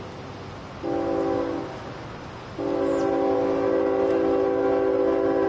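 A CSX freight locomotive's multi-tone air horn, still out of sight up the line, sounds a short blast about half a second in, then a long blast of about three seconds. This is the end of the long-long-short-long grade-crossing signal.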